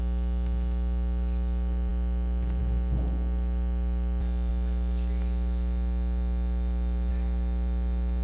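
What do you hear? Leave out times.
Steady electrical mains hum with a stack of overtones, with a few faint brief sounds and one small knock over it.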